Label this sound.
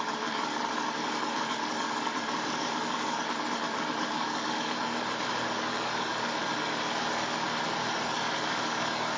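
jet ski engine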